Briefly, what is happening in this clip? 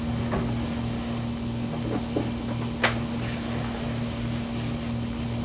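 A steady low electrical hum runs throughout, with a few faint clicks.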